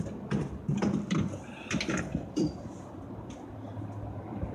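A quick run of sharp clicks and clacks, about eight of them over the first three seconds, followed by a steady low engine hum.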